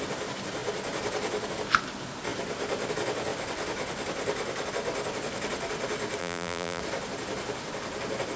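Mechanical pencil with soft 4B graphite lead shading back and forth on lined paper: a faint, rhythmic scratching of pencil strokes, with one light tick about one and a half seconds in.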